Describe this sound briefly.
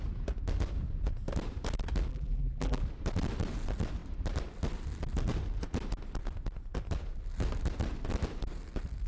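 Aerial fireworks going off in rapid succession: a dense run of overlapping launches and bursting shells.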